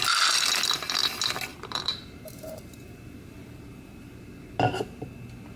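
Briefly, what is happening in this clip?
Dry dog-food kibble poured from a plastic measuring cup into a ceramic bowl.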